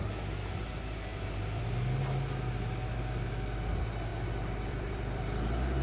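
Off-road 4x4 engine running steadily at low speed through mud, its pitch lifting slightly about one and a half seconds in, over a steady hiss of heavy rain. The sound drops away abruptly at the very end.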